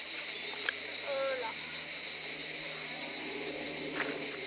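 Steady, high-pitched chorus of insects shrilling, with a single faint click just under a second in and a brief faint voice or call just after it.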